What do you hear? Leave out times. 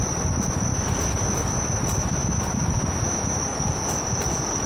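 Insects trilling in one steady, unbroken high note over a low outdoor rumble.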